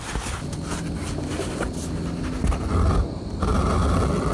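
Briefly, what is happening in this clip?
Hand-sewing heavy canvas: clicks and rustling as the needle and fabric are handled.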